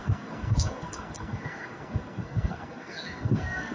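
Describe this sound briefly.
Soft, irregular low bumps and rustles with a few faint clicks, picked up by an open microphone on a video call.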